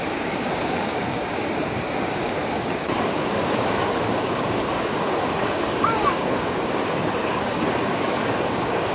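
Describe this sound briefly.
Steady rush of flowing stream water.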